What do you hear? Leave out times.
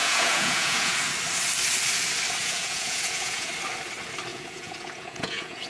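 Food stirred in a cooking pot, a quick series of scraping strokes.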